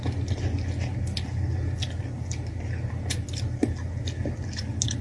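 A person eating instant cup ramen noodles, faintly chewing and slurping, heard as a scatter of short clicks and smacks.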